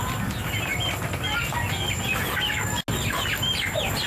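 Native chickens calling faintly: a run of short, high, falling peeping chirps, coming thicker in the second half.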